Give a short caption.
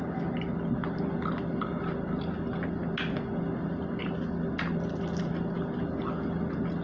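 Close-up eating sounds: chicken torn apart by hand, bitten and chewed, with scattered sharp clicks and crunches over a steady low hum.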